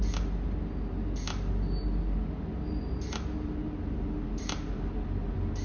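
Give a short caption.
Cold welding machine's tungsten electrode firing pulsed arcs onto a steel part.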